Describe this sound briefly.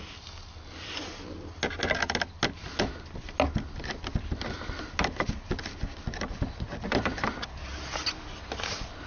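Hands working at the plastic front fairing and wiring of a motorcycle: scattered clicks and knocks over rubbing and rustling.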